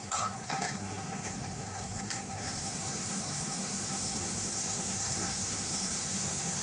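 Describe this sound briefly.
Metal ladle stirring and scraping in a metal pan of simmering curry sauce.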